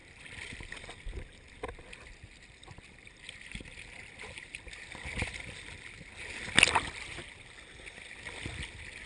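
Sea water sloshing and lapping around a camera bobbing at the surface, with small ticks of spray, and one sharper splash about six and a half seconds in.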